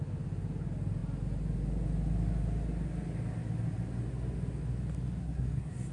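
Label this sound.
vehicle engine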